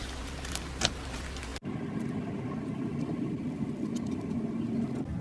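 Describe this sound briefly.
Hands kneading slime packed with foam beads, with a few small crackles.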